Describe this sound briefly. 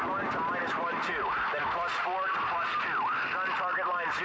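Radio voice chatter, tinny and hard to make out.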